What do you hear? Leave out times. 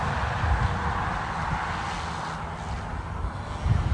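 An OMPHOBBY M2 V2 electric micro RC helicopter in flight: the electric motors whine and the rotor blades whir.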